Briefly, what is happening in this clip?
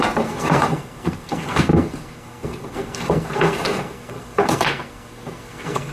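Handling noise of a wiring harness being worked on a wooden workbench: irregular rustling of wires with frequent sharp clicks and knocks as wires, connectors and the glue bottle are moved and set down.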